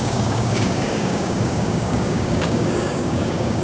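Steady background noise, a low even rumble with hiss above it, with two faint ticks about a second in and near three seconds.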